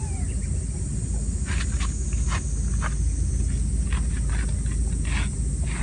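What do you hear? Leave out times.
A steady low outdoor rumble. Early on an animal gives two short calls that rise and fall in pitch.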